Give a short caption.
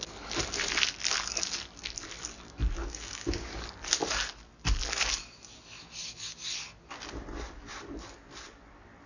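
A rolling pin rolls tart dough between sheets of plastic wrap, which crinkles and rustles.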